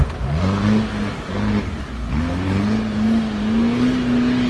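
Suzuki Vitara's swapped-in 1.9 TDi diesel engine revving under load as the 4x4 climbs a muddy hill. The revs rise and fall a few times, then hold steady and high from about halfway in.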